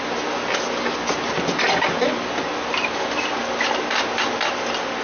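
Handling sounds of a gravity-feed paint spray gun being filled and closed up: scattered light clicks and small knocks of plastic and metal, a cluster about two seconds in and several more near the end.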